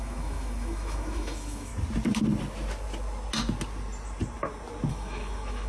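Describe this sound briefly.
Kitchen clatter while cooking: about eight separate sharp clicks and knocks of utensils and dishes.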